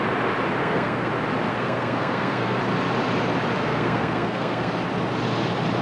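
Steady, even industrial metalworking noise from abrasive grinding of steel and welding. A brighter hiss joins about five and a half seconds in and cuts off suddenly about a second later.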